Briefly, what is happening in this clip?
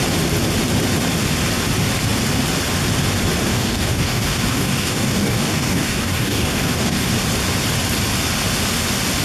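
Steady rain falling on a garden, with a continuous low rumble of thunder underneath.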